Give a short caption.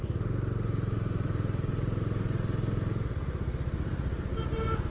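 Motorcycle engine running steadily at riding speed, heard from the rider's own bike as a dense low exhaust pulse, with road and traffic noise.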